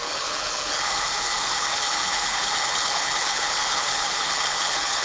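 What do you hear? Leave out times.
Electric drill spinning a brass wire wheel brush against a Tecumseh cylinder head, scrubbing off carbon: a steady motor whine over a scratchy hiss.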